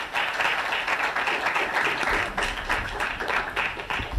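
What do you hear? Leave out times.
Audience applauding: many hands clapping, starting right away, holding steady.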